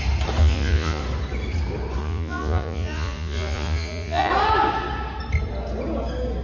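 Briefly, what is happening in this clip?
Badminton rackets striking a shuttlecock during a doubles rally, a scatter of sharp smacks that echo in a large indoor hall, over the steady hum of the hall and people's voices.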